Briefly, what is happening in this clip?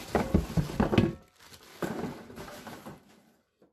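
Clear plastic wrapping and cardboard packing crinkling and rustling as they are handled and pulled out of a shipping box, with many small crackles.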